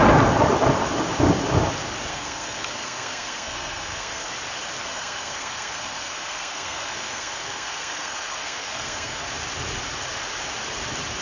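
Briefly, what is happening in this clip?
Heavy thunderstorm downpour, rain hissing steadily.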